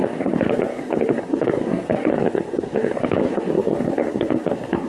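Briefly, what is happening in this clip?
Many fireworks bursting at once across a town: a dense, unbroken crackle of overlapping bangs and pops with no pause.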